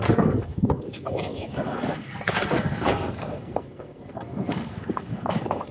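Choppy sea slapping and splashing against the side of a drifting boat, in uneven strokes, with wind buffeting the microphone.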